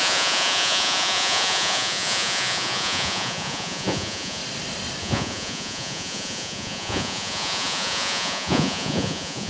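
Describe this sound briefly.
Furka HG 3/4 steam locomotives hissing steam.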